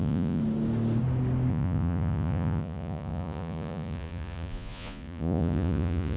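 Jet ski engine running steadily, with water spray and wind on the microphone. The engine drone drops away about two and a half seconds in, and a loud rush of churning water comes in near the end with the engine still running underneath.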